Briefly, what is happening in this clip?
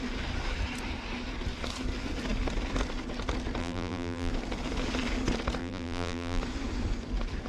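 Santa Cruz Bronson mountain bike riding a rough dirt trail: wind rumble on the camera microphone, tyre noise and frequent knocks and rattles from the bike over the ground, over a steady low hum.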